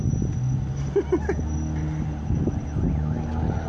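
A car engine running close by at a steady low pitch that shifts a little partway through.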